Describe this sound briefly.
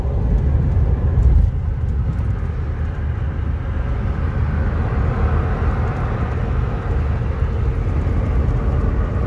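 Steady low road rumble inside a vehicle's cabin at highway speed: engine and tyre noise.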